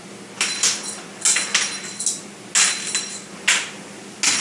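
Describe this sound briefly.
Kittens playing on a hardwood floor: an irregular run of sharp taps and clinks.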